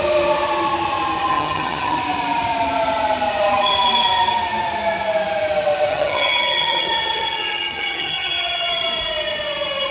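Seoul Subway Line 8 train braking into the station: the inverter and traction-motor whine, several tones together, falls steadily in pitch as the train slows.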